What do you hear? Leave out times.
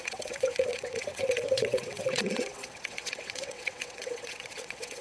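Underwater sound on a coral reef: a steady, dense crackling of fine clicks, the usual background of snapping shrimp.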